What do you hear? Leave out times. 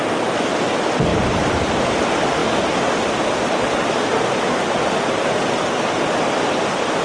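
Heavy tropical downpour: steady, dense rain hiss.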